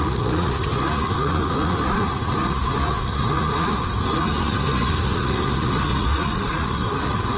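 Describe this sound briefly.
Several jet ski engines revving at once, each repeatedly rising and falling in pitch as the throttle is worked.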